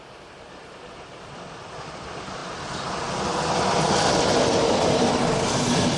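Locomotive-hauled passenger train approaching and passing at speed: a rush of wheels on rails that grows steadily louder and is loudest from about three and a half seconds in as the coaches go by.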